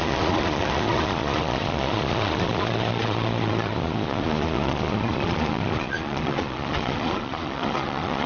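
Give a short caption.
A diesel-hauled passenger train passing close below. First comes the steady low note of the lead BR green English Electric Class 37 diesel locomotive's engine as it passes.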